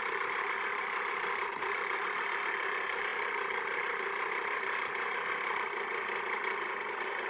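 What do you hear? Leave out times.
EZ-Tools 18-inch manual reel mower pushed across grass, its spinning reel blades whirring steadily against the bed knife as they clip the grass. The reel has just been adjusted and set to its lowest cutting height.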